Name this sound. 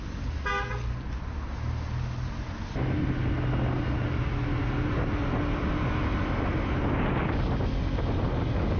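car and motorcycle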